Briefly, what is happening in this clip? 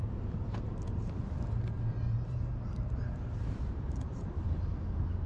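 Steady low rumble of outdoor city ambience, distant traffic, with a few faint sharp clicks scattered through it.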